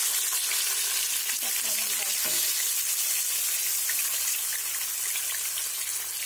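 Food frying in hot cooking oil: a steady sizzle with scattered small crackles and pops.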